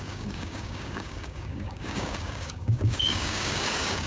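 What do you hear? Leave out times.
Tissue paper and plastic packaging crinkling and rustling as they are handled.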